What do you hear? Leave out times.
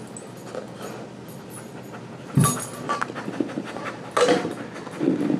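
Dog breathing and sniffing at the cups and rug.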